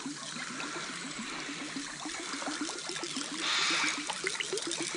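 Surface lure being wound back across a still river, making a steady rhythmic gurgle about four times a second that rises a little in pitch towards the end. A brief hiss comes about three and a half seconds in.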